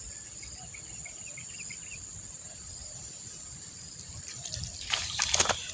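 Hooked tilapia splashing at the surface in a few quick splashes about four and a half seconds in, as it is played on a pole rod. A steady, high insect buzz runs under it.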